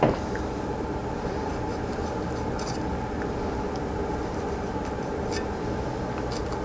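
Fillet knife working under a burbot's rib bones on a wooden cutting board: faint cutting and scraping with a few small clicks, the loudest just under half a second in, over a steady background hum.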